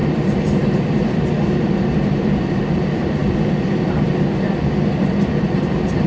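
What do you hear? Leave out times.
Airliner cabin noise while taxiing: a steady hum from the jet engines at idle, with a faint steady high whine, heard from inside the cabin.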